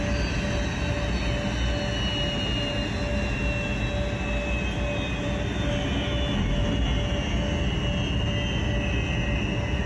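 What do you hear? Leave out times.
Airbus A320's jet engines idling at the gate, a steady deep rumble under a high whine whose pitch drifts slowly lower. The engines are kept running to supply electrical power because the APU is inoperative and ground power is not yet connected.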